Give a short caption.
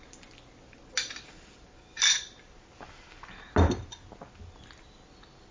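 A drinking glass with a straw being handled and set on a table: a few short clinks and knocks.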